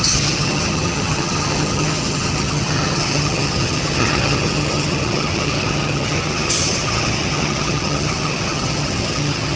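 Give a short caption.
Steady low drone of a ship's engines and thrusters as the vessel manoeuvres out of a dry dock.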